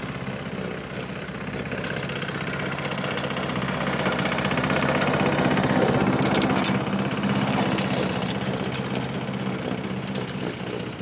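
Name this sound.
lawn mower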